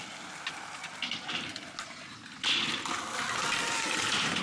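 Skateboard riding: sharp clacks of the board hitting the ramp in the first couple of seconds, then a louder, steady rolling of the wheels on concrete from about two and a half seconds in.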